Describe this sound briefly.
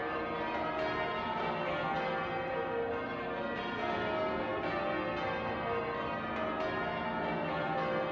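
Church bells change ringing: a continuous peal of many bells sounding over one another.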